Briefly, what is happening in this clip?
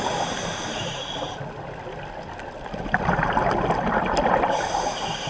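Scuba diver's regulator breathing underwater.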